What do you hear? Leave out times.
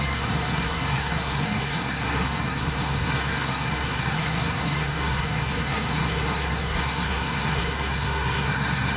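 Ford 6.0 Powerstroke V8 turbo-diesel idling steadily at the exhaust tip while it warms up after a cold start, with a thin steady high-pitched whine over it.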